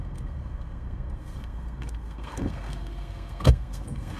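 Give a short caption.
Low, steady rumble of a car driving slowly, heard from inside the cabin, with a few sharp clicks or knocks.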